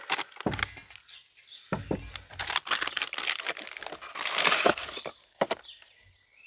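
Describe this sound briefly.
Plastic bag crinkling and crackling as bread mix is shaken out of it into a stainless steel bowl.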